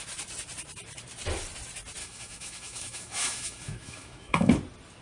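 Spice shaker of Creole seasoning shaken over raw chicken legs in a pot, making a few soft scratchy rattles, with a short sharp knock near the end.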